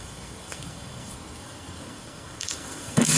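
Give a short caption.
Wooden toy train pushed by hand along wooden track: a few faint clicks.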